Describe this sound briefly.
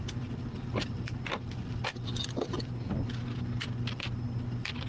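Plastic pony beads and letter beads clicking against each other and the plastic bead tray as they are threaded onto elastic cord: irregular sharp clicks and small rattles, over a steady low hum.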